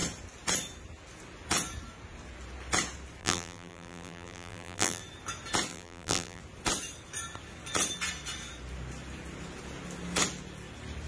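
WE Kimber Warrior gas blowback airsoft pistol firing on green gas. It fires about a dozen sharp single shots, each one the gas burst and the slide cycling, spaced unevenly half a second to a second and a half apart. The last shot comes about ten and a half seconds in.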